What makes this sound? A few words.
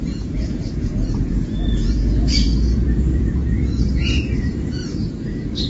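bird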